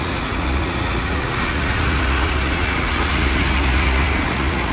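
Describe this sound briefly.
A motor vehicle driving past on the street.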